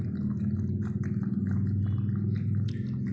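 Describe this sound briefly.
A puppy eating wet rice from a plastic tub: many quick, irregular wet smacking and chewing clicks, over a steady low hum.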